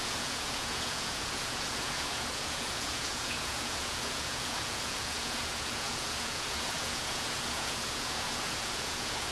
Warwick Blvd, Kansas City, MO - October 06 2018 thunderstorms binaural mic
binaural mic this time